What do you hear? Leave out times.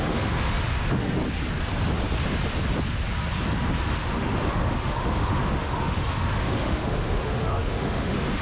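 Wind buffeting the microphone over the rush of water along the hulls of an F18 catamaran sailing fast downwind at about 12 knots, steady throughout.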